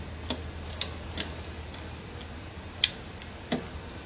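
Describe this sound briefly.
Small metal parts of a Harley 65A 12-volt generator clicking and rattling under the fingers as brush springs and brushes are worked into the brush holders. Scattered light clicks.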